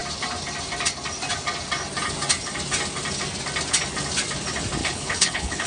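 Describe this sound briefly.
Krone Comprima CF155XC round baler running empty, its rollers, slats and belt turning with a steady mechanical clatter and frequent sharp clicks and rattles over a low drone.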